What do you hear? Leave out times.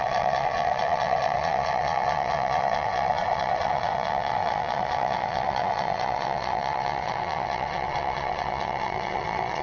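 Model railroad boxcars rolling slowly along the track in a switching move: a steady whirring clatter of wheels and drive.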